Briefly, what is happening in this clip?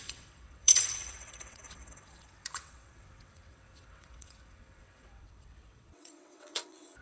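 A small plastic slime container being handled and squeezed out over a plastic tub: a few sharp clicks and knocks.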